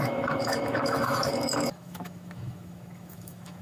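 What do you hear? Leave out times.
A steady mechanical hum runs under clinks and scrapes of a metal spoon and chopsticks against ceramic bowls and eating noises.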